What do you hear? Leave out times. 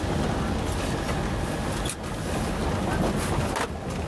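Volkswagen Transporter van driving slowly up a rough farm track, heard from inside the cab: steady engine and tyre rumble with a couple of sharp knocks or rattles.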